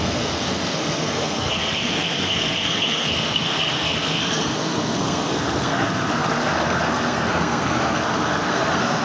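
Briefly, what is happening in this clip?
Web-fed printing press running steadily, the drive and rollers making a continuous mechanical noise as the printed paper web feeds through.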